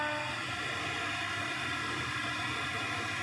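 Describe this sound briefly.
CNC router spindle running steadily while its bit carves a relief design into a wooden panel: a constant high whine over a cutting hiss. A lower pitched tone comes and goes a few times as the head moves.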